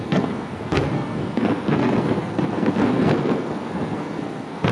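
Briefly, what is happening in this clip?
Fireworks display: aerial shells bursting in a rapid series of bangs over a continuous low rumble.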